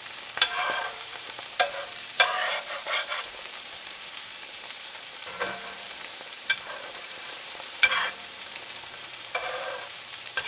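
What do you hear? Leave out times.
Egg-and-onion mixture frying in a cast-iron skillet: a steady sizzling hiss with occasional clicks.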